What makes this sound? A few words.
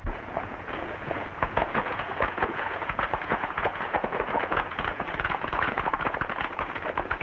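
horse hooves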